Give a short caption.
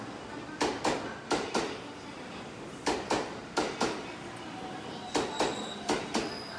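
JR West 321 series electric train pulling into the platform. Its wheels give a double clack over a rail joint as each pair of bogies passes, the clacks spaced slightly wider as the train slows, over a steady running rumble.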